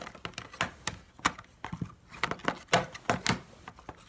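Hard plastic baseball-card cases being handled close to the microphone: an irregular run of clicks and knocks as the cases tap together and on the table, the two loudest a little after three seconds in.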